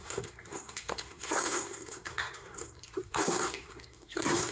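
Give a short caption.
Flat-coated retriever puppy eating dry kibble from a metal-lined bowl: irregular crunching and small clicks and rattles of kibble against the bowl, with no steady rhythm.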